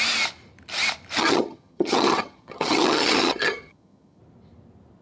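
Power drill boring a hole through a jam jar's metal screw lid in about five short bursts, the motor's whine rising in pitch as a burst starts; it stops about three and a half seconds in.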